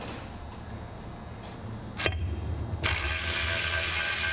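Cordless ratchet with a hex bit running in short loud spells, spinning out the small hex-head bolts on an electric forklift drive motor's end plate. It starts about two and a half seconds in, after a single click.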